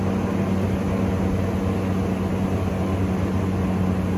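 Airboat running at speed: the engine and its air propeller make a loud, steady drone.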